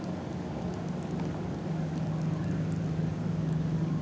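A steady low motor hum with faint scattered ticks and patter over it.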